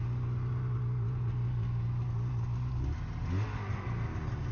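Polaris mountain snowmobile's engine idling steadily, then revved up and down from about two and a half seconds in as the rider tries to get the stuck sled moving again.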